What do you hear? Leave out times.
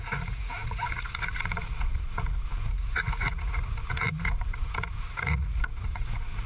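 Slalom windsurf board planing fast over choppy water: a steady rush of water and wind, broken by frequent short slaps of the board on the chop.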